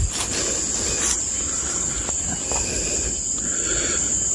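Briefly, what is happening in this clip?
A steady high-pitched insect chorus, with faint rustling and a couple of sharp clicks late on.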